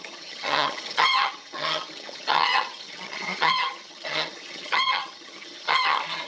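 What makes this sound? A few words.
goose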